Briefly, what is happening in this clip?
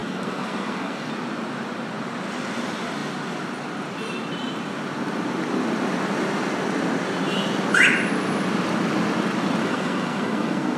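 Street traffic.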